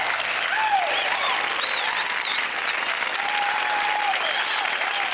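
Audience applauding and cheering, with scattered whoops and a high, two-part whistle about two seconds in.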